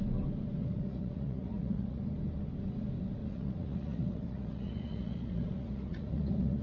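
Steady low rumble inside the cabin of an Airbus A350-900 taxiing on the ground after landing.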